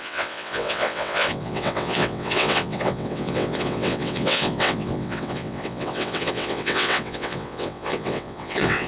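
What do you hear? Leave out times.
Hands swapping the cooling fans on an ASIC miner: irregular clicks, taps and light metallic rattles of screws, plastic fan housings and wire connectors being handled on a table, with a few sharper knocks.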